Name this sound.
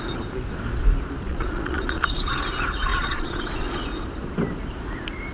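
wildlife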